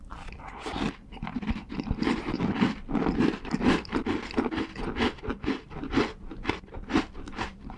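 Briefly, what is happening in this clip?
Close-up chewing and crunching of a crisp cookie, a dense run of crackly bites.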